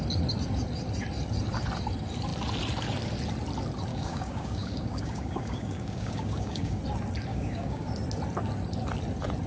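Water trickling and dripping at the pond's edge over a steady low rumble, with a quick run of high ticks at the start and a few light clicks later.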